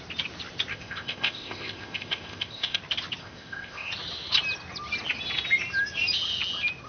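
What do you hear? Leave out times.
Small songbirds chirping and twittering all through, many short high chirps.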